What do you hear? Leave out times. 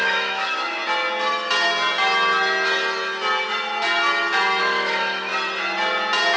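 The 1954 Gillett and Johnston ring of eight church bells ringing full circle: a continuous, evenly paced stream of bell strikes, each leaving a long ringing tone that overlaps the next.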